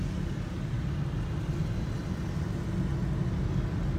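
Steady low rumble of a car on the move, heard from inside the cabin: engine and tyre noise on an open road.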